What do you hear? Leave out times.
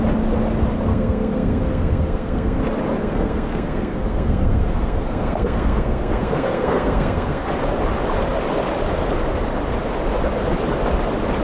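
Wind buffeting the microphone over the wash of waves and surf.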